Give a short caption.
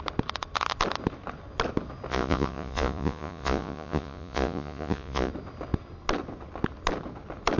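A continuous barrage of pyrotechnic bangs, like firecrackers, set off to stage a mock battle.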